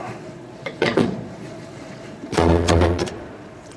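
A hinged safety guard on a W+D 410 envelope converting machine being closed: a light knock about a second in, then a louder thud with a few clicks about two and a half seconds in as the cover shuts.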